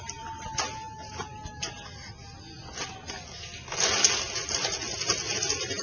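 Plastic ride-on toy's wheels rolling and crunching over loose ground cover. A few scattered clicks come first, then a steady crackle starts about three and a half seconds in as the toddler rides it.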